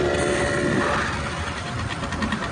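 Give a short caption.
Yamaha RX100's two-stroke single-cylinder engine running as the bike rides off, its silencer still without the mesh baffle (jaali), so the exhaust is open and loud.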